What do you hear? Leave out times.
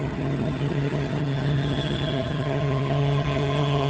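ScotRail Class 385 electric multiple unit moving past the platform, its traction equipment giving a whine of several steady tones over the rumble of the wheels.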